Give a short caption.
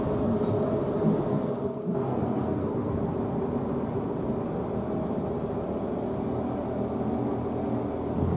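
A steady low mechanical hum over a continuous background rush.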